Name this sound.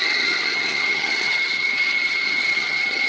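jet engine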